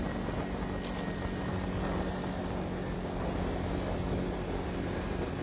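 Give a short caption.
ATV engine running steadily under way at cruising speed, its low hum mixed with wind rushing over the microphone.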